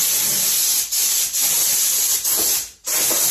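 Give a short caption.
Compressed-air blow gun hissing in long bursts with a few short breaks, blowing sanding dust off the aluminum jon boat hull.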